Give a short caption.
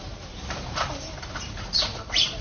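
Sparrows chirping in short, sharp calls throughout.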